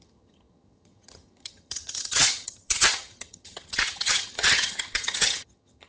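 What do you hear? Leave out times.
Hands unboxing a Magic Mixies capsule toy.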